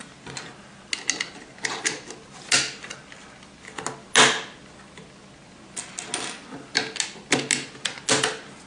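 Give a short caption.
Plastic Lego bricks clicking and clattering as they are handled and pressed together, in irregular sharp clicks.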